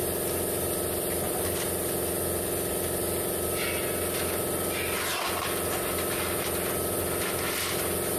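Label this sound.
masking paper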